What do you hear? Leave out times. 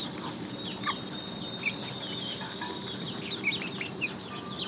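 A flock of young chicks peeping as they forage, with many short, high cheeps overlapping.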